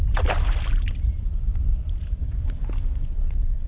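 Wind rumbling steadily on the microphone, with a brief splash about half a second in as a rainbow trout is netted beside a float tube.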